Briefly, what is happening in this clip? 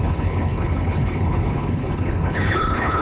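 Roll forming machine running, its steel forming rollers and chain drive giving a steady mechanical drone with a constant high whine.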